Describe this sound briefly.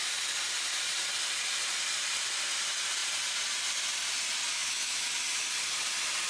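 Steady hiss of steam jetting from the nozzle of a Vapamore MR-1000 Forza commercial steam cleaner, the steam reaching about 140 °C at the tip.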